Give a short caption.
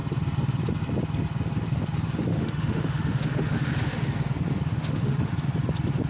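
Motor vehicle driving along a road: a steady low engine drone with road noise and many short knocks and rattles.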